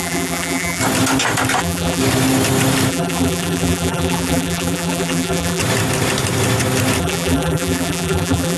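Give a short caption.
Cab of an FS E.636 electric locomotive under way: a steady electric hum of its motors and blowers over a fast, even rattle of the running gear on the track.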